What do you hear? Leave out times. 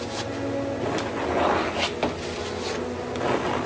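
Paintbrush scrubbing paint onto a canvas: several short, scratchy strokes, over a faint steady hum.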